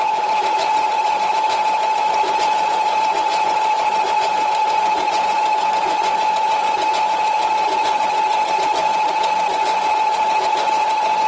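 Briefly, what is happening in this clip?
Brother Fashion Maker electric sewing machine running steadily at speed, sewing an overlock stitch along a raw fabric edge: a loud, even motor whine over the rapid clatter of the needle strokes.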